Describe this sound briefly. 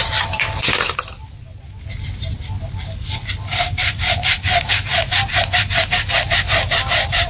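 Copper pipe being scrubbed clean by hand with abrasive cloth to prepare it for sweating with flux and solder.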